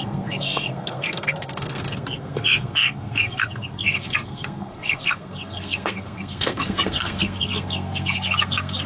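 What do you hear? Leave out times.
A flock of broiler chickens clucking in their coop.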